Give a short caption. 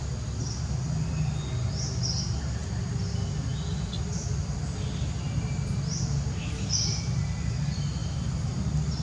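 Outdoor woodland ambience.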